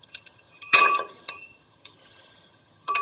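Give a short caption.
Metal-on-metal clinking of a spanner on the starter-motor and pump-bracket bolts of a tractor engine.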